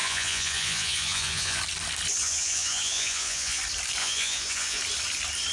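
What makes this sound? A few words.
water pouring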